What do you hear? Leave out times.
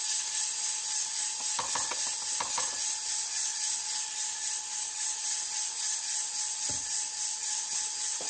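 Aillio Bullet drum coffee roaster running just after being charged with 2 pounds of green beans: the beans tumble and rasp steadily in the turning drum over a steady whine from the machine.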